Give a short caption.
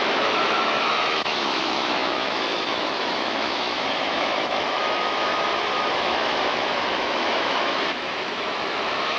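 A pack of quarter midget race cars running together on a dirt oval, their small single-cylinder engines merging into a steady buzzing drone, with single engine notes briefly standing out over it as cars pass.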